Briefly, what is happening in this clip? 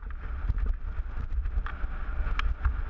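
Mountain bike rattling and clattering over rocky trail at speed, with many short knocks from the bike and wind buffeting the camera microphone in a steady low rumble.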